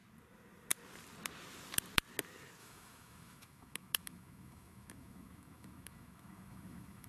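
Small twig fire burning in a folding titanium Bushbox stove, crackling with sharp, irregular pops, some in quick little clusters. The kindling is a bit damp.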